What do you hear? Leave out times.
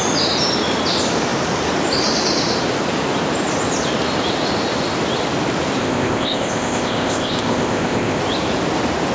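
Wind blowing steadily through forest trees.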